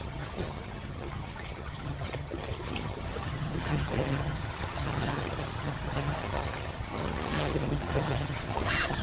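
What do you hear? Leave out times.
Wind buffeting the microphone over the wash of sea water against jetty rocks.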